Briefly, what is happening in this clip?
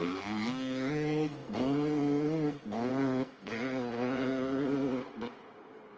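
Honda CR250R single-cylinder two-stroke motocross bike accelerating hard, its revs climbing and dropping over and over.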